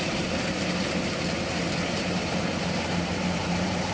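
Diesel engine of a tracked rice combine harvester running steadily under load while the machine labours through deep mud, bogged down. The engine note stays level throughout.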